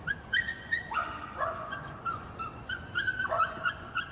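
Several dogs in pet travel crates yapping and whining, short high-pitched calls coming one after another and overlapping.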